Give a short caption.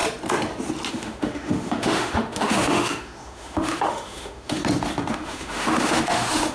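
Unboxing a Dell laptop: the cardboard box's flaps being opened and handled, with plastic packaging bags crinkling. Irregular rustles, scrapes and light knocks.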